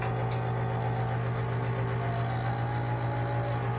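A steady low hum, with a few faint ticks over it.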